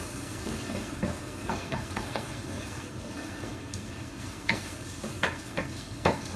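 Wooden spatula stirring and scraping food in a frying pan over a low sizzle, with scattered taps and scrapes against the pan.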